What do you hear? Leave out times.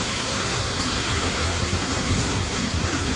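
Model railway diesel locomotive hauling a train of coal hopper wagons past on the track, a steady rumble of the motor and wheels on the rails.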